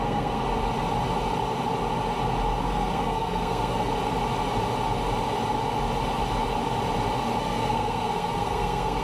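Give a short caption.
Steady jet noise inside the cockpit of a T-45 Goshawk in flight: its Adour turbofan and rushing air, with a constant high tone running through it.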